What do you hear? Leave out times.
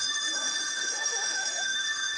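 A crowd's colour-coded handbells ringing together in a sustained, shimmering chord of several held notes.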